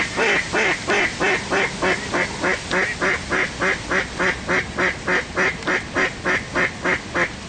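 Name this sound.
duck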